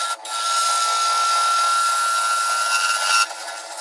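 A turning tool cutting a spinning mallee burl and resin blank on a wood lathe: steady scraping over the lathe's constant whine. The cutting breaks off briefly about half a second in and stops about three and a half seconds in, leaving the whine.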